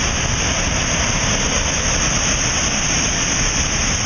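Waterfall rushing steadily: an unbroken roar of falling water, heard from the top of the falls.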